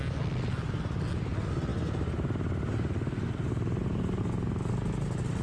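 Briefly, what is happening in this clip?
Motocross bike engines running on a track, revving up and down over a loud, continuous drone.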